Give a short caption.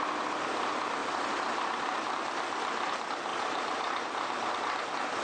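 YUMZ-6 tractor's four-cylinder diesel engine being started.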